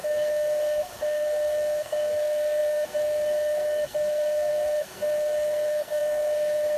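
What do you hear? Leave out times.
DCF77 longwave time signal, picked up by a ferrite rod coil and a Teensy 3.6 receiver and played as a steady, mid-pitched audio tone.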